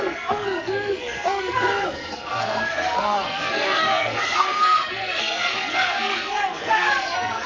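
Fight crowd shouting and yelling, many voices overlapping with no single voice standing out.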